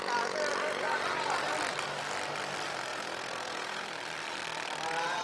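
Modified rice tractor drag racers running flat out through a flooded paddy: a steady engine drone with a hiss of water spray from the paddle wheels. A person's voice is heard over it near the start and again near the end.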